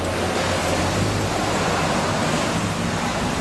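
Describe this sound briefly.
Suzuki GSX250SS Katana's parallel-twin engine idling steadily through a Moriwaki aftermarket exhaust.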